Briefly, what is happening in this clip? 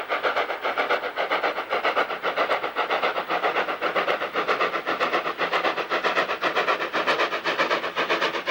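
Steam tank locomotive working hard as it hauls a passenger train, its exhaust beats coming quickly and evenly.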